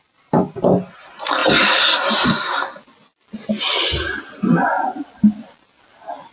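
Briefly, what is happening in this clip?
A person breathing and making mouth and throat noises close to the microphone.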